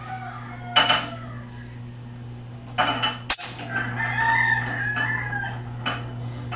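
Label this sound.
rooster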